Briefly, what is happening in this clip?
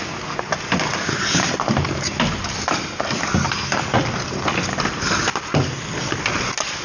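Ice hockey skate blades scraping and carving on the ice, with frequent sharp clacks of sticks and puck.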